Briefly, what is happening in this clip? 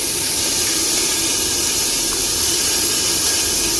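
Steady hiss with a faint hum from chicken cooking in an oven.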